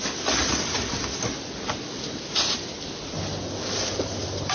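Dead wood being handled: a few sharp cracks and knocks of a log against branches, the loudest about half a second in and another near the end.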